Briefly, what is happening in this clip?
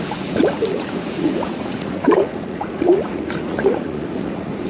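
Small waves lapping and gurgling at the edge of a loch: a handful of brief soft splashes over a steady background hiss.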